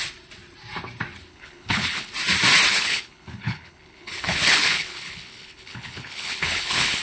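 Thin plastic bag crinkling and rustling as zucchini slices are dropped into it and it is handled, in three bursts, the last and longest running until a sudden cut near the end.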